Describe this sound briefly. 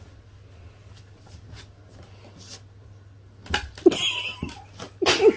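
A low steady hum with a few faint ticks.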